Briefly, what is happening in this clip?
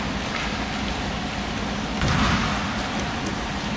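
A basketball bouncing on a hardwood gym floor: a few separate, uneven bounces.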